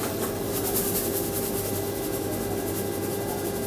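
Steady low mechanical hum with a few faint steady tones and no distinct events: room tone of running machinery.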